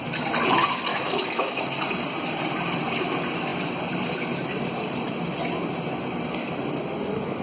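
TOTO CS230BM toilet flushing: water rushes into the bowl with a louder surge about half a second in, then runs on as a steady swirl and refill.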